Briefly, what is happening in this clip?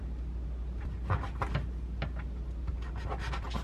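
A knife sawing through a bagel's crust on a wooden cutting board.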